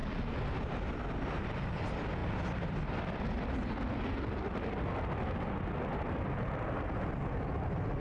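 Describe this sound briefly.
Dassault Rafale C's twin Snecma M88 turbofans running in afterburner.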